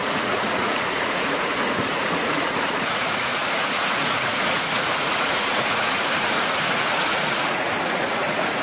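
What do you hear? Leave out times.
Shallow mountain stream rushing and splashing over rocks, a steady loud flow of water.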